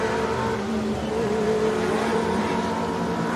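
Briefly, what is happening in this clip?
Dwarf car's motorcycle engine revving up and down through the corners and straights of a qualifying lap on a dirt oval, getting steadily louder as the car comes nearer.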